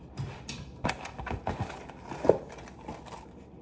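Crinkling of the plastic inner bag of a box of buttermilk pancake mix as it is opened and handled, with scattered clicks and knocks of kitchen things being moved; the loudest knock comes about two and a half seconds in.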